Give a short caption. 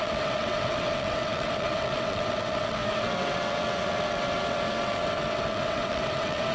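FPV quadcopter's brushless motors and propellers whining steadily in flight over a rush of air.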